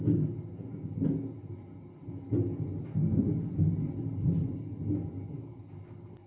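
Thunder rolling in several low swells, then fading away near the end.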